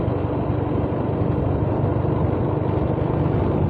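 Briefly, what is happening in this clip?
Motorcycle engine running steadily at cruising speed, heard from the rider's seat with wind and road noise.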